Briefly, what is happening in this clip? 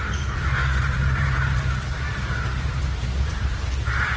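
Bird calls outdoors.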